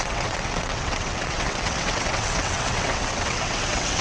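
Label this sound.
rain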